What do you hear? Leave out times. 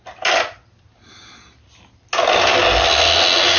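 A few sharp plastic knocks as the toy boat is handled in the sink.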